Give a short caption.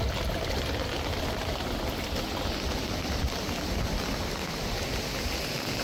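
Steady rain falling, with scattered sharper drop hits.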